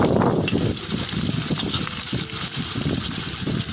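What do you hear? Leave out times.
Chopped onion and carrot sizzling loudly as they hit hot rendered pork fat in a cast-iron kazan, frying hard throughout. The sizzle starts suddenly as the vegetables go in.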